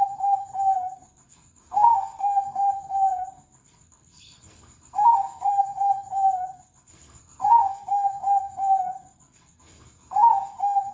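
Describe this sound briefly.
Zebra dove (Thai-bred 'perkutut bangkok') cooing. Each phrase opens on a higher note and runs into a quick string of lower notes.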